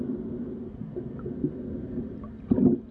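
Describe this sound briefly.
Underwater sound beside a boat's stern: water gurgling and sloshing against the camera.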